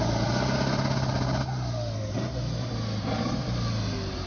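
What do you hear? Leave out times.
Truck-trial prototype's diesel engine revving hard again and again under load.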